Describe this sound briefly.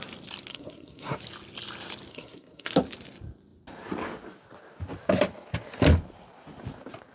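Rustling and handling of a fabric bag.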